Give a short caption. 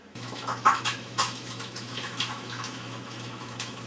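An egg frying in a pan.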